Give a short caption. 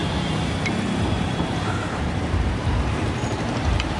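Street traffic.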